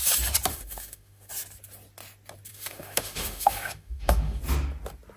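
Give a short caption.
Cardboard and plastic packaging of a headphone box being handled and opened: intermittent bouts of scraping, rubbing and tearing.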